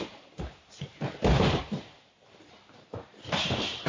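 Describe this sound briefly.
Punches smacking on gloves and body and bare feet slapping on a padded gym mat during a double-leg takedown drill.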